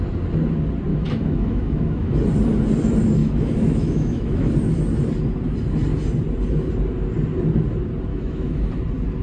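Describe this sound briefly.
Electric commuter train pulling away from a station and accelerating, heard from inside the front car behind the driver's cab. A motor whine rises in pitch over the rumble of wheels on rails, growing louder as the train gathers speed.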